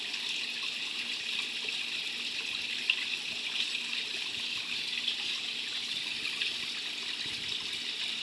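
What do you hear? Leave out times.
Koi pond water trickling steadily.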